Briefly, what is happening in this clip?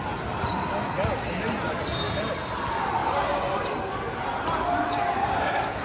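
Basketball game sounds on a hardwood court: the ball bouncing and dribbling, short high sneaker squeaks, and a continuous murmur of players' and spectators' voices, all echoing in a large gym.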